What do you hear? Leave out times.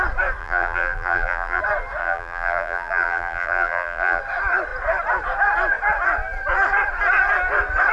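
A pack of harnessed sled dogs barking, yelping and howling together in a constant overlapping din, the dogs excited to set off on a run.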